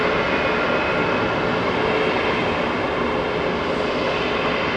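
Airbus A340-600's four Rolls-Royce Trent 500 turbofans running at low taxi power: a steady jet hiss with a faint whine held in it.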